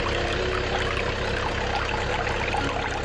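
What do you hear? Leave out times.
Juice trickling and pouring steadily from a miniature DIY juice machine's spout into a small plastic cup.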